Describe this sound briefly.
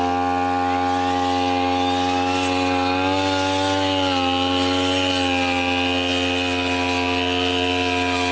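Backpack brush cutter engine running at high speed as its shaft-mounted head cuts through wet grass, the pitch wavering slightly under load.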